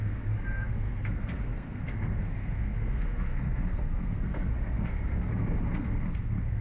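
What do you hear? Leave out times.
TTC streetcar running along its rails, heard from inside at the front: a steady low rumble with a faint high whine and scattered clicks and rattles.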